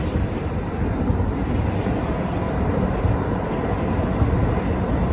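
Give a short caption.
Kawasaki R211A subway train running at speed in the tunnel on an express run past stations it does not stop at, a steady rumble of wheels and motors on the rails.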